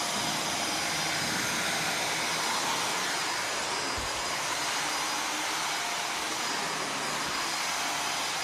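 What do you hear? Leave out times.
Shark vacuum cleaner running steadily while being pushed over carpet, its motor giving a constant rushing sound with a faint high whine on top.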